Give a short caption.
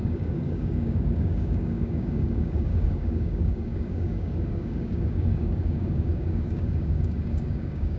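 Car driving at low speed, heard from inside the cabin: a steady low rumble of engine and tyre noise.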